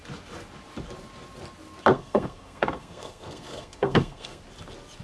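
A few sharp wooden knocks and clatters as objects are handled and set down on a wooden table: four distinct knocks, three close together about two seconds in and one more about four seconds in.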